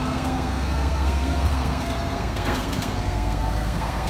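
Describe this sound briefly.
City bus driving, heard from inside at the front.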